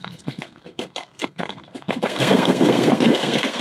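A horse's hoofbeats at canter, then, about halfway through, loud splashing as the horse gallops through shallow water before jumping out over a log.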